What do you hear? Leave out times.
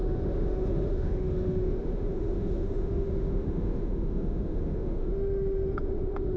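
Tuned 840 hp Lamborghini Urus twin-turbo V8 with a Novitec exhaust accelerating at full throttle from a standstill, heard from inside the cabin: the engine note rises through each gear, broken by six quick upshifts, and each gear lasts longer than the last.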